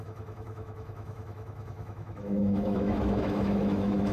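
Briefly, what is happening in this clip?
Whirlpool Aqualine AWM1860 washing machine in its soak, heat and main-wash stage.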